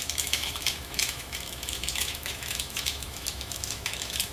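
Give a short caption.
Fingers working small steel piston-pin C clips (circlips) open.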